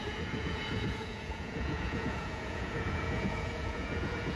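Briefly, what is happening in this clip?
JR East E231 series and E233 series electric multiple-unit train passing at speed: wheels rumbling over the rails, with the whine of its traction motor inverters as the train re-accelerates.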